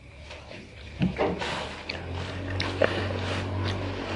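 Close-up eating and handling noises: small clicks and rustles as a child picks rice by hand from a plate and eats, with a louder rustle about a second in, over a steady low hum.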